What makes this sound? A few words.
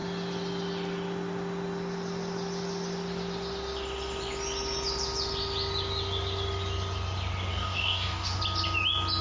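birds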